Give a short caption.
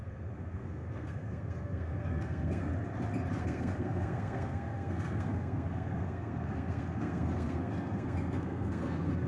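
Düwag GT6 articulated tram pulling away and gathering speed, heard from inside.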